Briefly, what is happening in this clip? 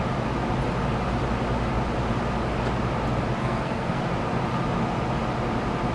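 Steady whirring hiss and hum of an electric fan running.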